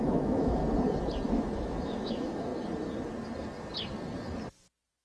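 Outdoor ambience: a steady low rumble with several short, falling bird chirps scattered through it. About four and a half seconds in, the sound cuts off abruptly to dead silence.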